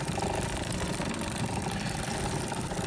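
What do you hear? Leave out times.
Foster Victoria vintage circular sock machine being hand-cranked, knitting the cuff's one-by-one ribbing with the ribber fitted: the needles and cams make a fast, even mechanical clicking as the yarn carrier goes round.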